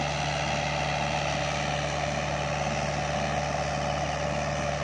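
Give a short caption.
Doosan DX55 mini excavator's Yanmar 4TNV four-cylinder diesel engine running steadily under load as its dozer blade pushes soil.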